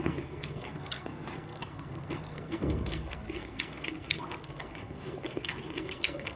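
People eating roast chicken with their fingers: wet chewing and lip-smacking with a scatter of sharp mouth clicks, and one short dull thud a little past two and a half seconds in.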